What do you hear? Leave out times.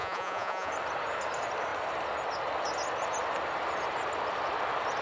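Airbus A330-243's Rolls-Royce Trent 700 jet engines on approach power as the airliner flares to land: a steady rushing jet noise that grows slowly louder as it passes, with small birds chirping faintly.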